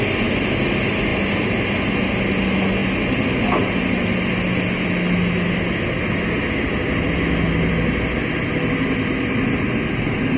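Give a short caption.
Steady machine running noise from a woodworking double mitre saw.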